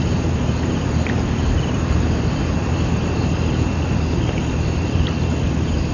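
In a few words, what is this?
insects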